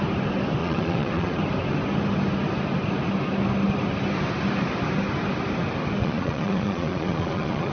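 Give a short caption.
Shinkansen train alongside a station platform: a steady rumble with a low, even hum and no break, echoing in the enclosed station.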